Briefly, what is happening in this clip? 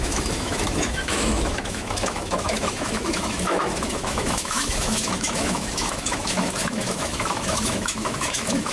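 A flock of racing pigeons cooing in a loft, with many short clicks and rustles from the birds.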